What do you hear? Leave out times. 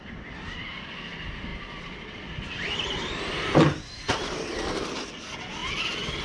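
Electric RC car motor whining up and down in pitch as it speeds up and slows, with several sharp knocks and rattles.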